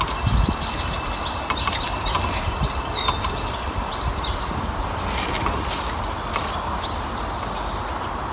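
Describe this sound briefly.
Small birds chirping and singing on and off over a quiet outdoor background.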